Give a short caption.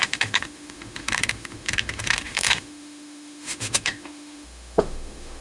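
Hand-work sounds on a workbench: short clicks, scrapes and metal clinks as a rubber boot is worked and cut off its metal frame.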